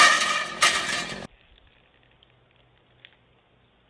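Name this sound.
chainsaw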